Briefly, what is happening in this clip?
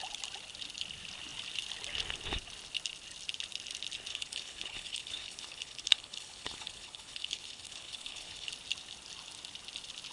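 Underwater water sound heard from below the surface: a steady, faint hiss with scattered knocks and clicks.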